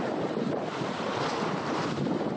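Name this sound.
wind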